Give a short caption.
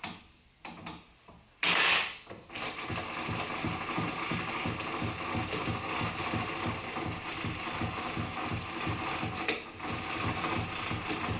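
Height-adjustment crank of a Metabo DH330 thickness planer being turned.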